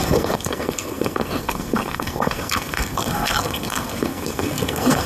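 Close-miked eating: people chewing and biting into tteokbokki, rabokki noodles and fried snacks, with many irregular wet smacks and sharp little clicks.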